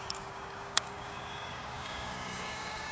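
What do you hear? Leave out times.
Electric motor and propeller of an RC parkjet model of the Boeing ALCM cruise missile in flight, a steady whine.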